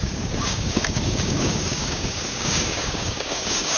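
Wind rumbling on the microphone, mixed with a plastic sled sliding over snow as it is pulled uphill, with a few brief scrapes or crunches.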